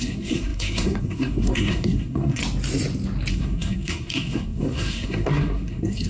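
Close-up chewing and mouth sounds of people eating spicy noodles: an irregular run of short wet smacks and clicks, over a low steady hum.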